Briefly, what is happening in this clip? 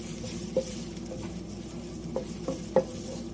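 Wooden spatula stirring diced chicken and peppers in a nonstick wok, scraping through the food with occasional short knocks against the pan, over a faint sizzle from the still-hot pan.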